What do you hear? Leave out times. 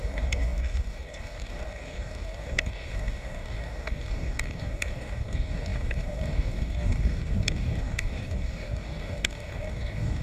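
Riding noise from a bicycle-mounted camera: wind buffeting the microphone with a low rumble, over tyre and road noise and frequent small rattling clicks.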